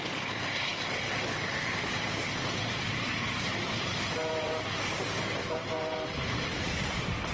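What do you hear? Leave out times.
Diesel-hauled freight train running past, with a steady engine hum under the noise of the wagons rolling on the rails.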